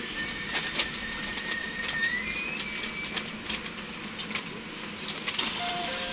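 JR Central 313 series electric train running, heard from inside the car: many sharp clicks over a steady rumble. A high whine rises in pitch a little over two seconds in and then holds, and two short mid-pitched tones sound near the end.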